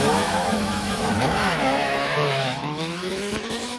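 Inline-four sport motorcycles with SC Project aftermarket exhausts, a Kawasaki Z900 and a Benelli TNT 600i, accelerating hard from a drag-race launch. Their engines rev up through the gears, the pitch climbing and then dropping at each shift, and the sound grows fainter toward the end.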